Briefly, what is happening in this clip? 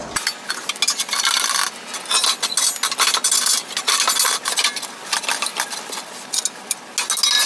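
Irregular metal clinks and knocks as the parts of a handmade sheet-steel camping stove and its pins are handled and fitted together.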